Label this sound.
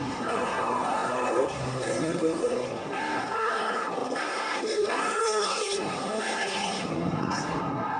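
truck horn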